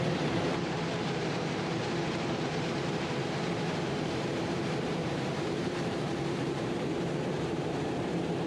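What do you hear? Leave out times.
Claas Jaguar self-propelled forage harvester chopping corn silage, running steadily at full load alongside the tractor pulling the silage wagon.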